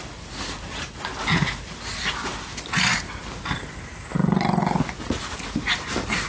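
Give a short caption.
Small dog growling playfully in short bouts as it romps on a duvet.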